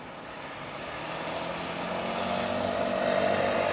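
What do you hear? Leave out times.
Airbus A330-200 airliner passing overhead on approach.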